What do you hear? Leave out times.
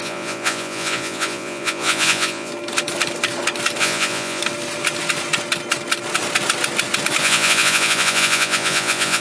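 Industrial post-bed sewing machine stitching leather boot uppers.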